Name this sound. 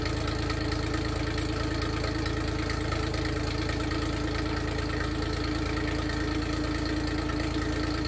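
tractor engine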